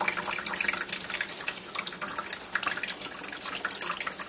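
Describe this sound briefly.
Kitchen tap running steadily into a stainless steel sink, a constant splashing hiss of water.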